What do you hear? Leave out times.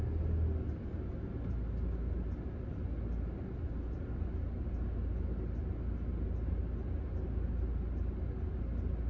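Route bus running, heard from inside: a steady engine drone with road noise.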